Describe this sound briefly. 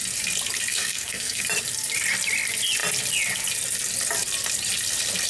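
Batter-coated chicken strips deep-frying in hot oil in a metal wok.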